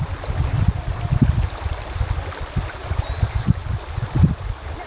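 Wind buffeting the camera microphone in uneven low thumps, over the steady sound of shallow river water running over a gravel riffle.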